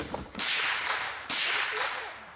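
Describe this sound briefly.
Three gunshots at a firing range, each a sharp crack trailing off in a short echo.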